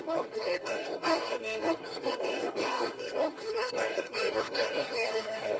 Bruxelles, Belgium - Sainte-Catherine district
The very lively area of the Sainte-Catherine district in Brussels. In first, gypsies playing accordion near the restaurant terraces. After, the Nordzee / Mer du Nord restaurant, where a lot of people eat mussels and white wine. There's so much people that the salespersons shout and call the clients. This day everybody is happy here !